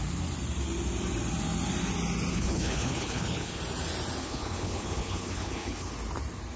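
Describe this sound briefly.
A motor vehicle passing on a snow-covered street.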